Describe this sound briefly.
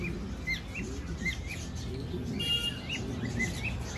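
Caged birds chirping.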